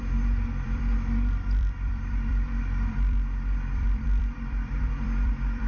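Suzuki GSX-R600's inline-four engine idling steadily at an even pitch.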